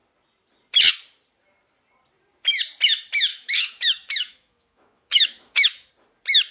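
Young parakeet squawking in short, harsh calls that each drop in pitch. One call comes about a second in, then a quick run of six at about three a second, then five more in two groups near the end.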